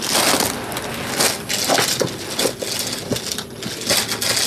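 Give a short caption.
Clear plastic packaging crinkling and fabric rustling in irregular bursts as suit fabric pieces are unwrapped and laid out by hand.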